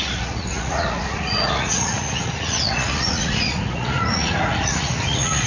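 Several small birds chirping and whistling in the trees, short calls overlapping from many directions, over a steady low rumble.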